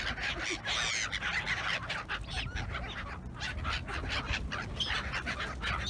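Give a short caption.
A flock of black-headed gulls calling, many harsh cries overlapping at once.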